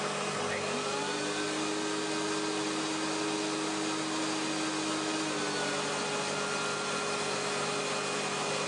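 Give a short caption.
Two Hoover bagged upright vacuum cleaners, a Turbo Power 1000 and a Purepower 1500W, running together. Their motor hums shift in pitch several times as the Autosense switches power settings.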